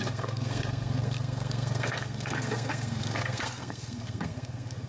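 Climbing tree stand's metal frame giving sharp, irregular knocks and clanks as it is worked on the trunk. Under them runs a steady low engine hum, like an idling engine, which fades about three and a half seconds in.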